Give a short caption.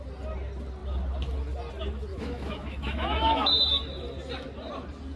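Players' shouts and calls on a jokgu (foot volleyball) court, short and repeated throughout.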